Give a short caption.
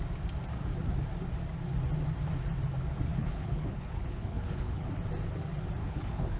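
Wind buffeting the camera microphone on an open boat: a steady, loud low rumble.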